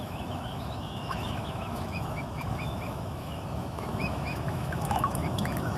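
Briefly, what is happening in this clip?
Mute swan cygnets peeping in short, high calls, scattered throughout over a steady low background rumble, with a couple of sharp clicks.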